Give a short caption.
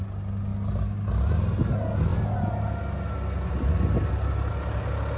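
Ford 7740 tractor's turbo diesel running hard under load while it works the soil.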